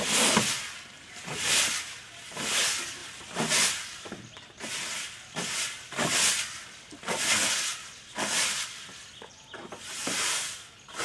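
Rhythmic swishing strokes, about one a second, that start and stop abruptly.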